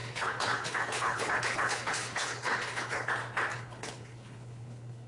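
A small audience clapping: a dense burst of applause that dies away about three and a half seconds in.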